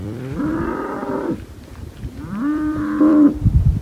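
Cattle mooing twice: a first moo that rises in pitch and then holds, and a second, steadier moo starting about two and a half seconds in.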